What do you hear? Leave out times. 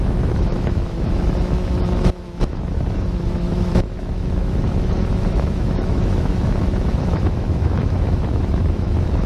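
Multirotor drone's motors and propellers humming steadily with wind rushing on the onboard microphone.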